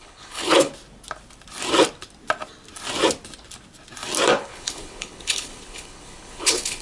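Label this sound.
bamboo splitting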